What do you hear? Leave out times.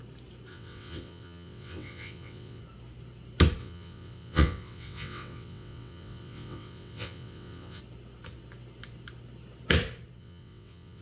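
Large kitchen knife chopping raw meat on a thick round wooden chopping board.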